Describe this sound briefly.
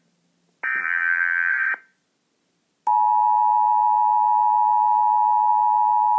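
Emergency Alert System tornado warning.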